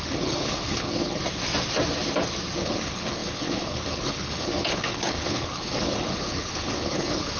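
Pan of water heating on the stove with dry instant noodle blocks in it: a faint, steady low hum, with a few short ticks twice about one and a half seconds in and twice about four and a half seconds in.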